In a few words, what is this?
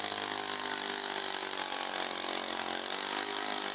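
tractor engine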